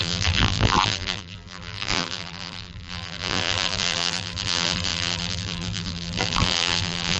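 Dry leaf litter and twigs crackling and rustling as someone moves through forest undergrowth, with the sharpest crackles about half a second in and again near the end.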